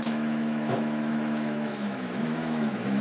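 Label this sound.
motor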